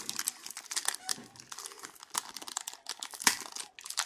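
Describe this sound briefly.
Hands opening a box of trading cards and a foil card pack: plastic and foil wrapping crinkling and tearing in bursts.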